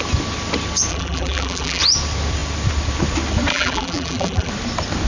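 Bajjis frying in a kadai of hot oil: a faint sizzle with scattered pops and clicks. A few short bird chirps, one rising, come about two seconds in.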